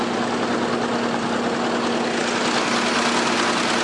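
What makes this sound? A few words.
bulldozer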